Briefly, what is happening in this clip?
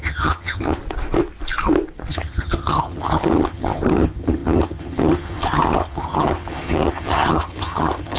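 Hard ice being bitten and chewed, a continuous run of crisp crunches and cracks close to a clip-on microphone.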